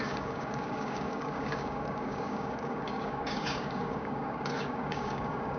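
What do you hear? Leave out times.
Water boiling hard in a wok as oyster mushrooms blanch: a steady bubbling hiss. Scattered clinks and scrapes of a metal ladle and a perforated strainer against the wok cut through it.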